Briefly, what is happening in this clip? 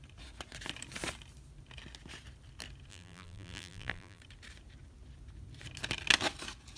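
Handling of a clear plastic Blu-ray keep case and its paper cover insert: paper rustling and sliding against plastic, with irregular clicks and short scrapes.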